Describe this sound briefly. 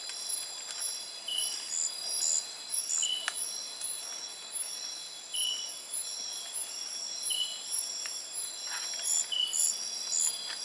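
Night rainforest insect chorus: crickets and other insects trilling at several steady high pitches at once.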